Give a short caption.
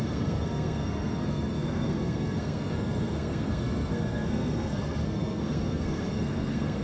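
Steady cabin noise of an Embraer ERJ-145 in flight: its rear-mounted Rolls-Royce AE 3007 turbofans running, with a deep rush of airflow. Several thin high engine whines sit above it and shift slightly in pitch now and then.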